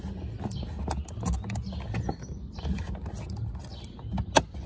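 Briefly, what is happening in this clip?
Irregular plastic clicks and knocks of a Volkswagen MK5 GTI side-mirror housing being handled and snapped back into place on the door.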